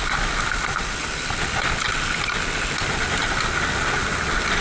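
Mountain bike rolling along a dirt forest trail: a steady rumble of tyres on the ground and wind on the camera, with scattered sharp clicks and rattles from the bike, the loudest about three seconds in.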